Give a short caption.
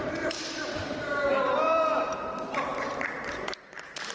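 Kendo sparring: kiai shouts and bamboo shinai clacking together, with thuds of stamping feet on the hall floor.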